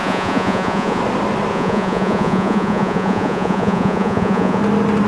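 Steady hum of a 2007 Ford Focus idling, with a constant low drone from the engine and fan.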